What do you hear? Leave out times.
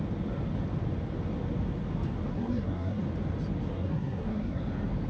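Steady low rumble of an airliner's jet engines and airflow heard inside the cabin on final approach, with a faint steady hum above it.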